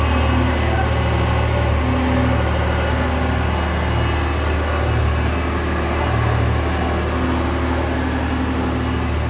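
New Holland L775 skid steer engine running at a steady speed, growing slightly quieter toward the end.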